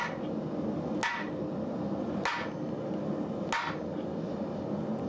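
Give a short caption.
Sledgehammer blows on a square steel drift held in tongs, driving it into red-hot heavy-wall steel tubing to open it square for a power hammer bolster.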